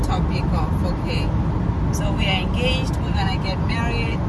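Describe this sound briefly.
Steady road and engine noise heard from inside the cabin of a car moving at highway speed.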